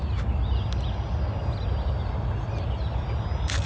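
Wind rumbling on the microphone with small birds chirping, and a short scraping noise near the end as the foam RC glider touches down on the grass.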